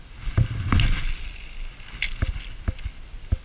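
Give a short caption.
Handling noise from a spinning rod and reel being cast and worked: a string of short knocks and clicks with rustling.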